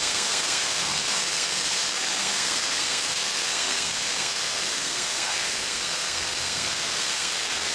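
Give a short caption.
Steady hiss of a quiet empty room's recording boosted by 30 dB.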